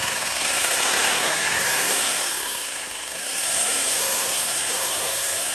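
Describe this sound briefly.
Handheld jigsaw cutting through a half-inch expanded PVC sheet, the reciprocating blade chattering steadily through the board while the motor's pitch wavers with the load of the cut.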